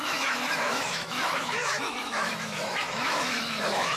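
Siberian husky vocalizing in drawn-out, wavering whines with short yips between them, the pitch holding, stepping and bending from call to call.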